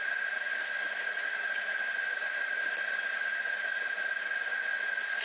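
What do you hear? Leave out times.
Scattered sharp clicks and knocks from hands working network cable at a patch panel.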